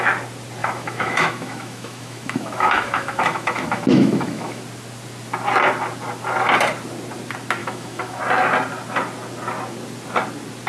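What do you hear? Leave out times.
The ball inside a Perplexus Epic maze sphere rolling and clicking along its plastic tracks as the sphere is turned in the hands: irregular clicks and taps, with a few short rattling rolls.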